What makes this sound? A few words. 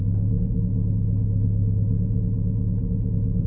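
engine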